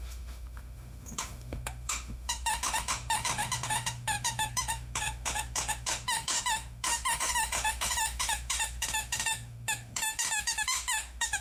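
Squeaker in a plush dog toy squeaking over and over, several squeaks a second, as a puppy bites and chews it. The squeaking begins about one and a half seconds in and stops abruptly near the end.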